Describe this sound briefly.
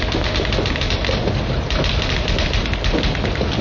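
Crackle and hiss of an old film soundtrack: a steady hiss with a dense spray of tiny irregular clicks, and a few faint knocks.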